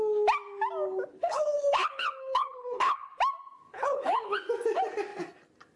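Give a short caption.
Yorkie–Shih Tzu mix dog howling in a series of about eight long calls, each sliding down in pitch, broken by yips: an untrained, imperfect howl from a dog that doesn't yet know how to howl properly.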